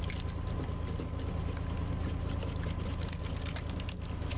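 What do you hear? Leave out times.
UTB Universal 445 tractor's diesel engine running steadily as it drives a screw-cone log splitter, with wood cracking and splintering as logs are forced onto the turning cone.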